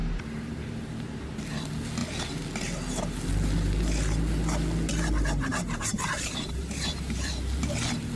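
Metal spatula scraping and stirring masoor dal in a metal kadai, frying it in oil with the spices, in short repeated strokes that start about one and a half seconds in. A steady low hum runs underneath.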